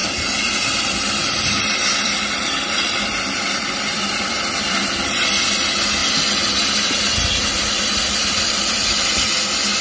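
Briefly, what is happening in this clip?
Steam locomotive hissing steadily as steam escapes from the top of its boiler near the cab.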